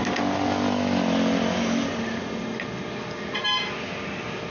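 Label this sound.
vehicle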